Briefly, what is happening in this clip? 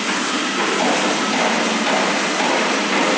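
Steady, loud whirring noise of running factory machinery and fans.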